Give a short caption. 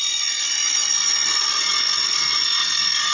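Ryobi 18V cordless mitre saw with a carbide-tipped metal-cutting blade: a few handling knocks.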